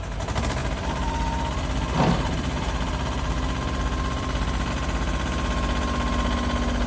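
Diesel engine of a Case 648 compact backhoe loader running with a fast, steady chug. About two seconds in there is a brief loud falling swish. After that a steady whine runs over the engine as the front loader bucket is raised.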